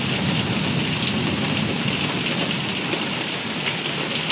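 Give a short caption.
Heavy rain pouring down in a steady hiss.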